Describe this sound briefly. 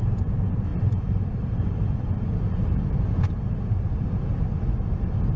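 Steady low rumble of a car driving, engine and tyre noise heard from inside the cabin.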